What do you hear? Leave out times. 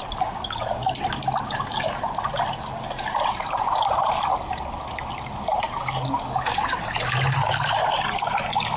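Swimming pool water trickling and dripping, a steady patter of small drops and splashes.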